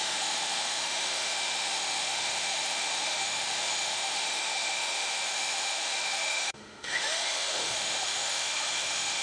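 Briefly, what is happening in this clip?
Electric drill spinning a double-bladed drywall beater paddle in a bucket of Seacast pourable transom compound, running steadily with a whine.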